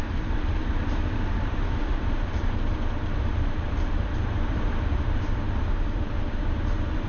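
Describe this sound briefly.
In-cab noise of a 2016 Mercedes-Benz Sprinter 519 CDI minibus (3.0-litre V6 diesel) cruising at motorway speed: a steady, deep rumble of engine and road with a hiss of tyres and wind over it.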